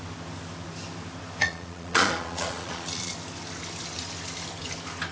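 Prawn and potato curry bubbling at a boil in a steel pan, over a steady low machine hum. A short clink comes a little before one and a half seconds in, then a louder brief clatter just after.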